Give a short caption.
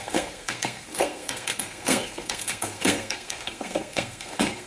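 A gravel bike's drivetrain being tested on the stand: a run of irregular clicks and ticks as the cranks are turned and the gears shifted, with the chain moving across the cogs. The shifting is working cleanly.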